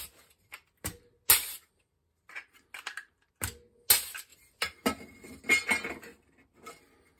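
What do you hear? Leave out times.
Irregular sharp metallic clinks and knocks as a small flat-steel repair plate and a hand tool are worked against a steel bench vise, a few of them briefly rattling or ringing.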